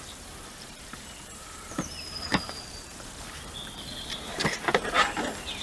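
Sharp plastic clicks and taps as a windscreen washer jet is handled and pressed into the car's plastic scuttle panel: two single clicks, then a quick run of clicks and rattles near the end.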